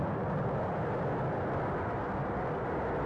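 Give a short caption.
B-1B Lancer bomber's four afterburning turbofan engines at full power during a night takeoff: loud, steady jet-engine noise.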